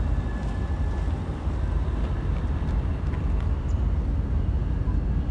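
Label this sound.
railroad bell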